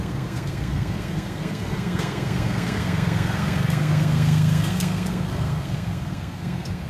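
Street background noise with a low engine rumble that swells to a peak about four and a half seconds in and then fades, like a vehicle passing.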